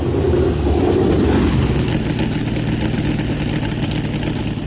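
McLaren M20's 8.3-litre alloy Chevrolet V8 race engine running slowly with a steady deep rumble that swells about a second in, over the hiss of an old film soundtrack.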